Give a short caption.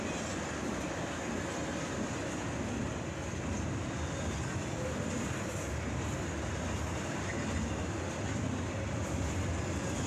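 Double-stack intermodal freight train's container well cars rolling past: a steady rumble and clatter of steel wheels on the rails.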